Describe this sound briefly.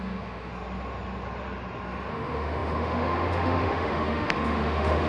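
Garbage truck's engine running as it approaches, a low drone growing steadily louder.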